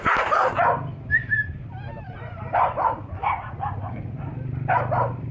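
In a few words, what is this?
dog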